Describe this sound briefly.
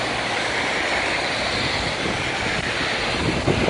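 Traffic on a rain-wet city street: passing cars' tyres hiss in swells over a steady wash of noise.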